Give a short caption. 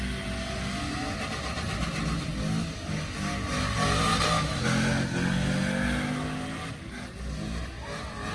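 Pickup truck engine running hard off-road, its pitch rising and falling again and again as it is revved and eased off.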